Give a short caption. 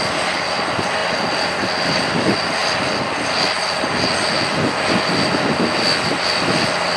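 McCormick ZTX 260 tractor's diesel engine running steadily under load while pulling a five-furrow reversible plough.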